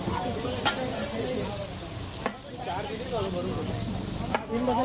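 Blocks of butter sizzling and bubbling as they melt on a hot flat griddle (tawa), with a metal ladle knocking against the griddle several times.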